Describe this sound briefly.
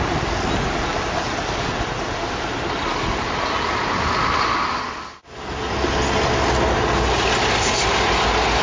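Diesel locomotive of Irish Rail's 121 class running at a distance, a steady rumble mixed with open-air harbour noise.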